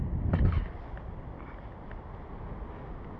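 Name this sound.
surf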